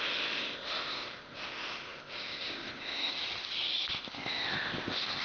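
A person breathing fast and hard close to the microphone, in short hissy breaths about one every two-thirds of a second, with a few clicks of handling noise near the end.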